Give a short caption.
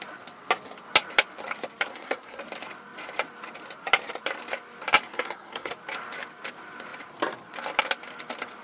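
Eggs and plastic items clicking and tapping as they are set by hand into clear plastic bins, in a quick irregular patter, with a steady hum underneath.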